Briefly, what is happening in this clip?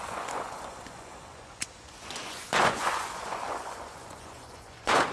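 Funke Titanschlag blau titanium flash-banger firecrackers going off one after another.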